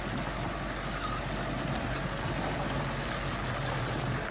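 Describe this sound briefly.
A small bulldozer's diesel engine running steadily, with a few light clanks.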